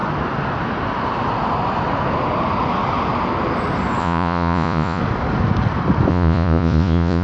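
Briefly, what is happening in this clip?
Road traffic: a steady wash of passing car noise.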